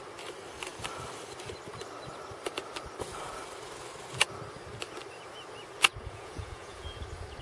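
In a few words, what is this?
ambience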